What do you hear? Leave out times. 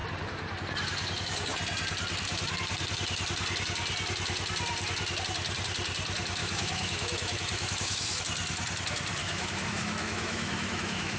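A small engine running steadily under a constant hiss.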